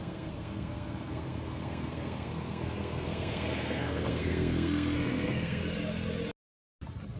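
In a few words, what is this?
motor vehicle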